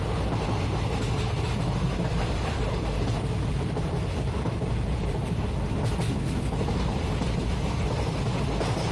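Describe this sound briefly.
A train running on the rails: a loud, continuous rumble and rattle that holds steady throughout.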